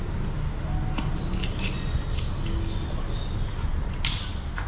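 Metal frame parts of a camping cot clicking and knocking as a leg bracket is fitted onto the side pole, with the sharpest click about four seconds in, over a steady low rumble.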